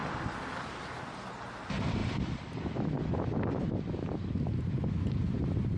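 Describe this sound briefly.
Wind buffeting a phone microphone outdoors.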